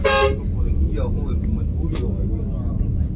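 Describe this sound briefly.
Steady low rumble of a Yutong Nova coach on the move, heard from inside the cabin.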